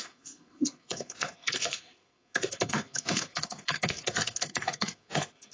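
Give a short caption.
Typing on a computer keyboard: quick, irregular keystroke clicks.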